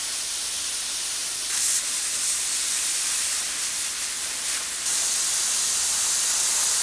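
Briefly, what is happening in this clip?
Handheld plasma cutter cutting 3/16-inch steel plate.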